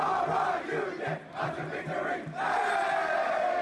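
A football team shouting together in a post-game team cheer: two long, loud group yells with a lull between them, the second held and sinking slightly in pitch.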